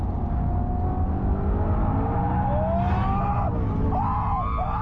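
BMW E92 M3's V8 engine pulling hard on track, heard from inside the cabin, its pitch climbing for a few seconds and then dropping sharply. The tyres squeal through a corner in the last second or so.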